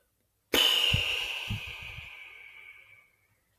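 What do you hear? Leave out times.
A person sighing close to the microphone.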